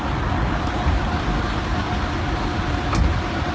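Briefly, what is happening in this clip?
Road traffic.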